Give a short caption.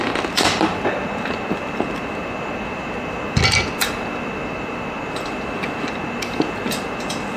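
Steel pliers clicking and scraping against a cotter pin and washer on a hand truck wheel's axle as the pin's leg is pinched and bent over. A few sharp metallic clicks.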